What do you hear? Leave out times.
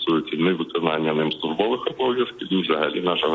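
A man speaking over a telephone line; the voice sounds thin, with the top end cut off.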